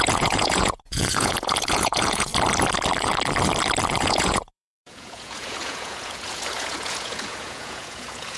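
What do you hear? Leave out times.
Water rushing and splashing down a shallow rocky stream cascade. The recording repeats in a loop.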